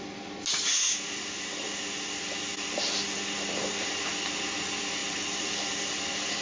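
Compressed air from a paintball HPA tank hissing steadily as it leaks from a 3D-printed air-through stock on a paintball marker, after a short loud burst of air about a second in. The owner puts the leak down to old, damaged O-rings at the front fitting.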